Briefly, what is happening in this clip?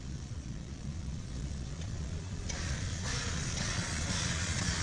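Narrow-gauge passenger coaches rolling past with a low, fairly quiet rumble.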